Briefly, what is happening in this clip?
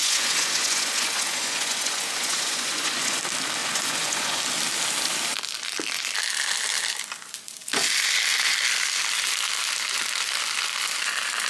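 Sliced rice cakes and leek rounds frying in oil on a flat griddle pan.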